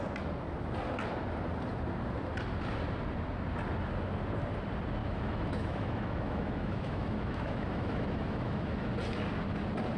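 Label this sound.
skateboard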